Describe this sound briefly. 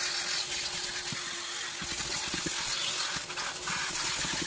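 A vacuum hose running and drawing air as it is worked over the load-floor carpet.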